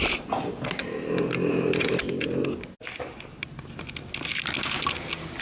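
Handling noise from a hand-held camera being moved about: scattered clicks and taps of fingers on the camera body, with a short dead gap about three seconds in.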